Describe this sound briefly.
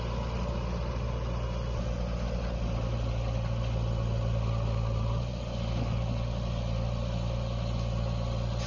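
Diesel engines of a JCB 3DX backhoe loader and a Tata tipper truck running steadily at close range.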